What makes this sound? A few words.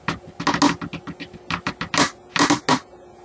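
utensils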